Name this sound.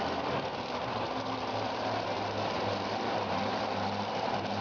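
monster truck engine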